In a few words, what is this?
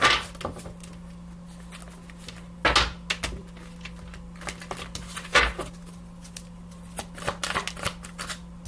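playing cards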